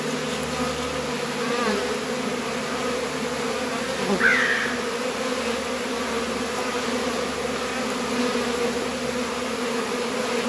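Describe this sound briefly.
Steady buzzing of many honey bees flying around an opened hive.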